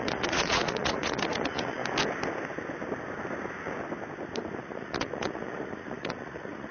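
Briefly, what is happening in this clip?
Traffic noise heard from a moving car: a steady rush of road and engine noise with wind buffeting the microphone.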